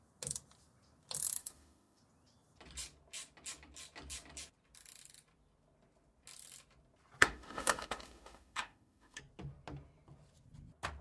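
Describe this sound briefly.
Cordless drill driving screws to mount a bracket.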